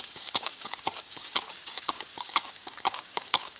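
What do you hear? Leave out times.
Curly mare's hooves clip-clopping on a paved road in a steady, even rhythm as she pulls a cart.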